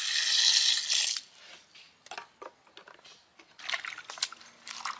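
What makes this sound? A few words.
frying fish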